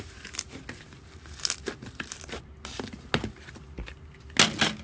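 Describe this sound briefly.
Fingers poking into foamy slime in a plastic tub, each poke a short crackling, tearing pop.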